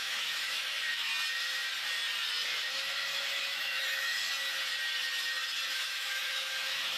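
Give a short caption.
Handheld circular saw running continuously through a long cut in a plywood sheet, its whine wavering slightly in pitch.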